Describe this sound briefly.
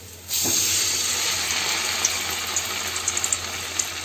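Oil sizzling steadily in a wok around a cornflour-and-rice-flour-battered bread round that is shallow-frying in refined white oil.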